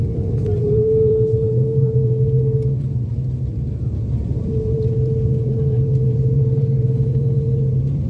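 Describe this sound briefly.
Jet airliner taxiing, heard from inside the cabin: a steady low rumble from the engines at taxi power.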